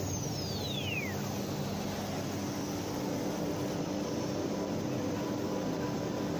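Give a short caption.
1325 CNC router's spindle running as it cuts a wooden board.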